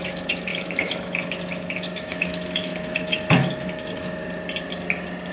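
Cumin seeds, green chillies and bay leaves sizzling and crackling in hot refined oil in a kadai while the tempering (tadka) browns. A spatula knocks against the pan about three and a half seconds in and again near the end.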